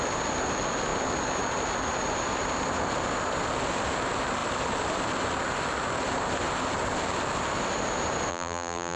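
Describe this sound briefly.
Skyhunter FPV model plane's electric motor and propeller running steadily in flight, heard from the onboard camera as a constant rush of air and propeller noise with a thin high motor whine that dips slightly in pitch now and then.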